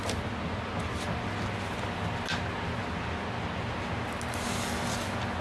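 Soft handling noises from a paper leaflet and a cardboard box of velvet pouches: light rustling, one sharp tap about two seconds in, and a longer rustle near the end, over a steady low room hum.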